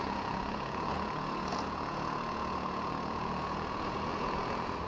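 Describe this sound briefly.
Onboard sound of a racing kart at speed: the engine runs with a steady drone that slowly rises and falls in pitch, over a continuous low rumble.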